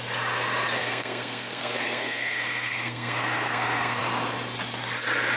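Steady hiss of water rushing through an oil-fired boiler's feed (fill) valve, just freed after sticking, as the air-bound hydronic system refills. A constant low hum runs beneath it.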